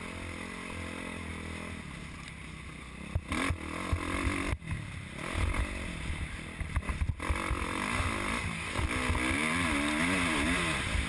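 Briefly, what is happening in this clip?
Motocross bike engine heard from the rider's helmet, its pitch rising and dropping again and again as it is revved hard along a dirt track. Wind rushes over the microphone, with repeated knocks from the bumps.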